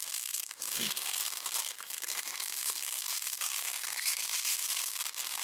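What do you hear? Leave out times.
Thin clear plastic wrapping crinkling and rustling steadily as a 3x3 puzzle cube is unwrapped and pulled out of its bag.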